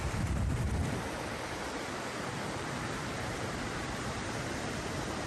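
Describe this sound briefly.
Fast-flowing floodwater and rain making a steady rushing hiss.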